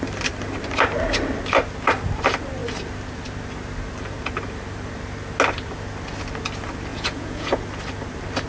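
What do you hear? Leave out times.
Small Phillips screwdriver clicking against the tiny screws and metal bracket that hold a MacBook Pro's hard drive as they are unscrewed. The sharp clicks are irregular.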